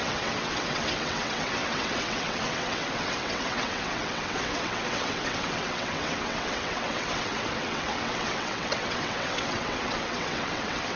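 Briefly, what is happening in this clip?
Heavy rain falling steadily, a continuous even hiss of drops, with a few sharper, louder drop hits now and then.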